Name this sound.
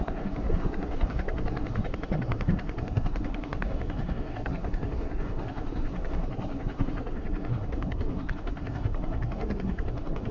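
rumble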